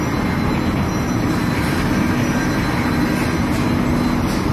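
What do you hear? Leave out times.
Hoop industrial flatwork ironer and its conveyor running: a steady mechanical rumble with a constant low hum and faint, scattered ticks.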